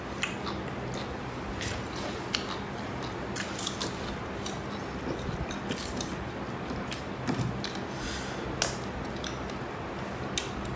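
A person chewing mango and handling the slices in a plastic basket: scattered faint clicks and smacks over a low steady hum.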